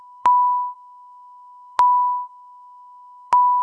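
A high-pitched sine tone from the patch.Init() Eurorack module's example Pure Data patch, sounded three times, about one and a half seconds apart, by a short decaying envelope triggered by gate pulses from a Tempi clock module. Each beep starts with a click and dies away over about half a second. A faint steady tone of the same pitch carries on between the beeps.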